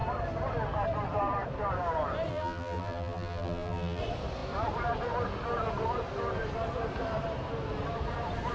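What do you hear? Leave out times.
Busy street-market ambience: many people talking over each other, with the low rumble of traffic.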